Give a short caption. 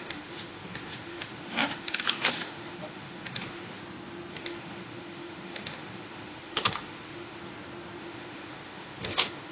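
Irregular clicks of a computer mouse and keyboard.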